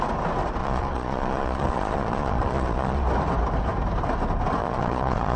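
Heavy downpour on the car's roof and windows, heard from inside the cabin as a steady hiss of rain.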